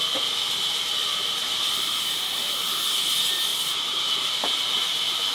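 Sawmill band saw running and ripping banyan planks: a loud, steady high hiss from the blade through the wood, with two light knocks along the way.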